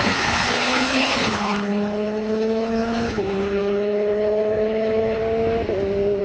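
Renault Twingo R2 rally car engine at full throttle, climbing in pitch through each gear with quick upshifts about every two seconds as the car accelerates away.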